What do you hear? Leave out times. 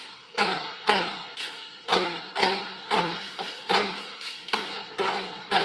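Percussion ensemble playing pipes and buckets in unison.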